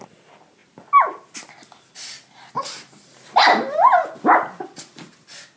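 A Shih Tzu barking in short, scattered barks while attacking a bath towel. The loudest run of barks comes in the middle.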